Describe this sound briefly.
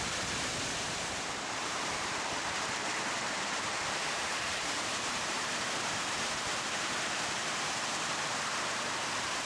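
A long string of firecrackers laid out along the road going off in one dense, unbroken crackle of small explosions, loud and steady.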